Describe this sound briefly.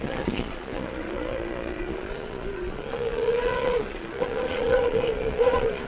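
Electric mountain bike's motor whining under pedal assist, its pitch wavering up and down with the pedalling.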